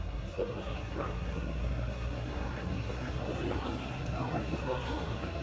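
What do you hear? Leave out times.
Indistinct chatter of several people over a steady low rumble.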